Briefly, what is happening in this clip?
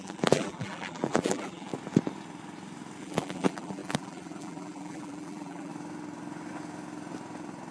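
Boat engine running steadily with an even low hum.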